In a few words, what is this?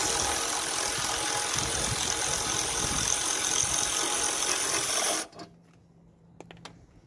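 power ratchet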